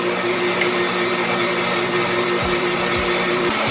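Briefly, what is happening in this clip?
Hanabishi stand mixer running steadily at raised speed, its balloon whisk whipping egg whites and sugar into meringue.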